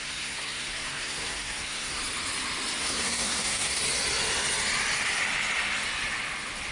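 Heavy rain hissing steadily on an asphalt road. Over the middle few seconds a louder rushing swell builds and fades.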